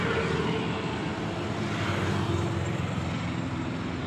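Steady noise of motor vehicles, swelling and fading a few times as traffic passes.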